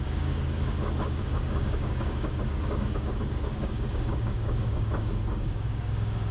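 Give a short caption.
A 1973 Ford F350 pickup on the move, heard from inside the cab: a steady low engine and exhaust drone with road noise.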